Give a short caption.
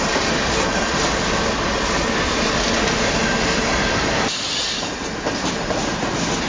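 Freight train of covered hopper cars rolling past at close range: a loud, steady rush of steel wheels on rail.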